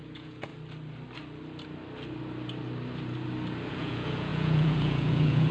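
A motor vehicle's engine running and growing steadily louder as it approaches, loudest about four and a half seconds in.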